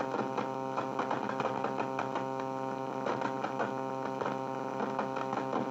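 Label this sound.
typing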